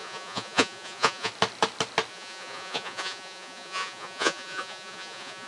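Light taps and clicks from hands handling a foam-board model biplane: a quick run of about eight, then a few scattered ones.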